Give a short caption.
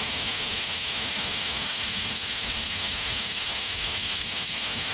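Steady high-pitched hiss that does not change.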